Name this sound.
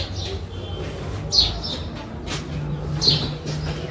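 bird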